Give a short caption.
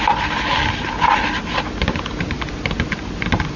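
Close-miked handling of a hardcover picture book: fingertips and nails tapping and sliding on the stiff paper pages, with light paper rustling as a page is moved. It comes as a run of small irregular clicks.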